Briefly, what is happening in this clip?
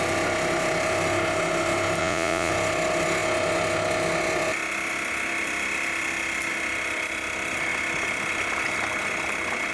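Electric blower forcing air into a charcoal forge, running with a steady whirring hum and rush of air while a knife blade heats in the coals.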